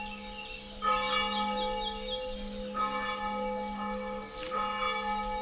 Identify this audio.
Soundscapes > Urban
250427-11h55 Gergueil Bells
Subject : The bells ringing in Gergueil. recorded from a few streets away. Date YMD : 2025 04 27 11h55 Location : Gergueil France. Hardware : Zoom H5 stock XY capsule. Weather : Processing : Trimmed and Normalized in Audacity.
Gergueil, Outdoor, Spring, Zoom